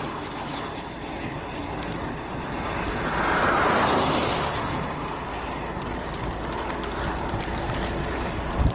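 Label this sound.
wind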